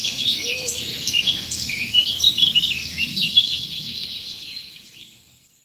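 Several songbirds singing, quick chirps and whistles over a faint low background rumble, fading out about four and a half seconds in.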